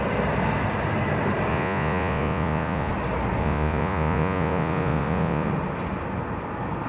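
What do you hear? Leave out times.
Road traffic on the street below: cars passing with tyre and engine noise.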